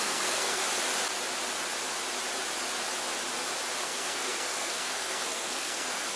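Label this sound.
stream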